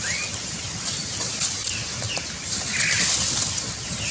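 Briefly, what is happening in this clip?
Young pigs rooting through dry leaf litter and undergrowth, making scattered rustles and crackles. Short high bird chirps come and go throughout, over a steady high hiss.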